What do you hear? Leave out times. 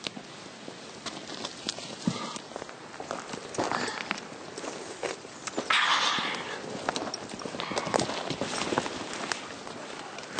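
Footsteps and the rustle and crackle of leafy branches and twigs as someone pushes through dense brush.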